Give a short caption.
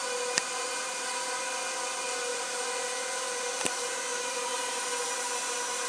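A Zerotech Dobby pocket quadcopter's motors and propellers whirring steadily as it hovers, an even whine with a pitch that holds.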